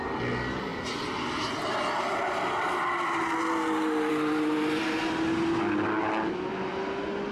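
Mercedes-AMG One prototype's turbocharged 1.6-litre V6 hybrid engine driving past at speed. Its high, steady engine note swells to loudest about three and a half to four and a half seconds in as the car goes by, then carries on as it pulls away.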